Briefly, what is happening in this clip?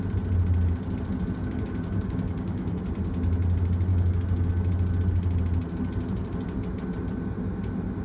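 Heavy diesel engine running steadily with a deep hum.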